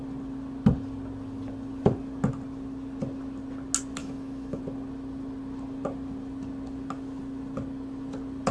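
Scattered light clicks and taps of hand tools and a plastic LED bulb being handled on a wooden table, over a steady low hum. The clicks come from the bulb being worked in the jaws of a pair of pliers.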